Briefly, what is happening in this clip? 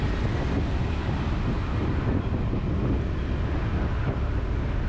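Steady city street traffic heard from a moving bike: a continuous rumble of vehicle engines and road noise.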